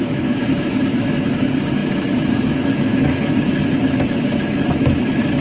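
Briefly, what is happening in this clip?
Steady hum and bubbling of a pot of Jjawang dry noodles simmering down over a gas burner.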